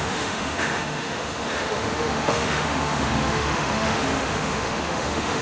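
Steady city street ambience: traffic noise with no single sound standing out.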